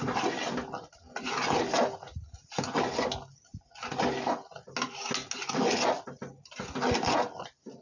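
A spoon scraping and stirring thick grated-carrot halwa against the sides of a pressure cooker, in strokes about once a second. The sugar has just gone in and is being mixed through the halwa.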